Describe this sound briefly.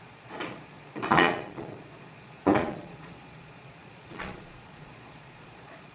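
Scattered knocks and scrapes of materials being handled.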